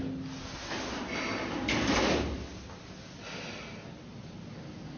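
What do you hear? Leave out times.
Doors of a cliff-railway car being shut.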